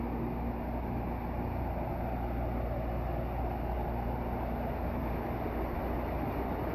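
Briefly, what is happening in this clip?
Artificial rock waterfall pouring into a pool close to the microphone: a steady rush of falling, splashing water.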